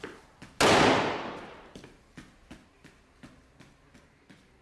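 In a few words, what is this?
bang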